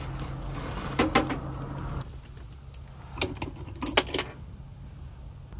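A bunch of keys jangling and clinking as it is hung on a wall hook, in a few short bursts: once about a second in, then a louder cluster between about three and four seconds in.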